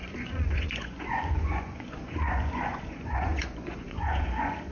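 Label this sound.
chewing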